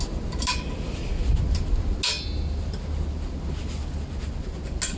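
Steel exhaust springs being stretched and hooked onto a scooter exhaust manifold with a spring-hook tool: a few light metallic clicks, the loudest a little over two seconds in with a brief ring.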